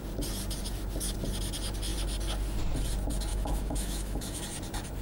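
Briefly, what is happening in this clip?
Felt-tip marker writing on paper: a soft scratching of the tip across the sheet as a word is written in cursive, with a few small ticks. A steady low hum underneath.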